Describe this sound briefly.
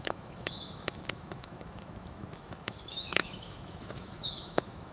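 Wood fire crackling in a Dakota fire pit, with irregular sharp pops and snaps.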